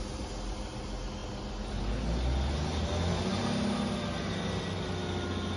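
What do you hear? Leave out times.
Northern Class 158 diesel multiple unit departing.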